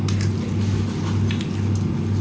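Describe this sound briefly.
Crispy fried chicken being torn apart by hand, its coating giving scattered crackles and crunches. A steady low hum runs underneath.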